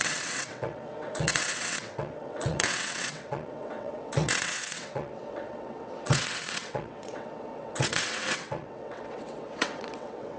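MIG welder arc crackling in six short bursts of about half a second each, one to two seconds apart, as tack or stitch welds are laid on a small steel part held in a vise.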